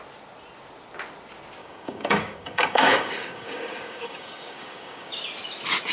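Door handle and latch of a glass-panelled door clicking and rattling as it is unlatched and opened: a few sharp knocks, the loudest about two and a half seconds in, and another short clatter near the end.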